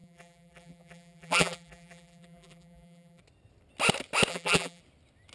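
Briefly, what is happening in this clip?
Echo 1 SG-1 airsoft electric rifle firing close by.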